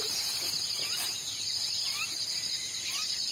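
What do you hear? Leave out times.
Steady, high-pitched insect chorus with a fast pulse, with bird calls scattered through it.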